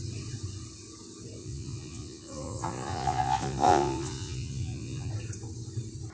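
Metal slotted spoon scraping and lifting fried onions in an aluminium pot of hot oil, with a few short scrapes and clinks, loudest about three and a half seconds in. Under it a steady low hum and hiss, which cuts off abruptly near the end.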